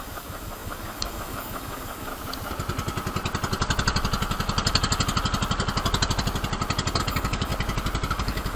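Small outrigger boat's engine running with a fast, even beat, getting louder about two and a half seconds in.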